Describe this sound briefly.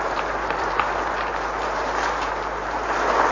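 Heavy rain pouring down.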